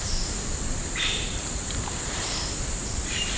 Reserva Nacional Tambopata, Peru - Rainforest atmospere
Rainforest atmosphere recorded in Tambopata National Reserve, Perú.